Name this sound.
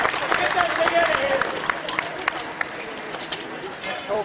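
metal clanks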